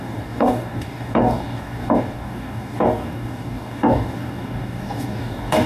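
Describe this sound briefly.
Cleaver chopping pressed dried tofu on a plastic cutting board.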